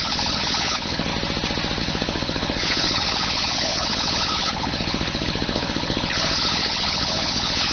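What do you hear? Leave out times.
Homemade bench circular saw running steadily.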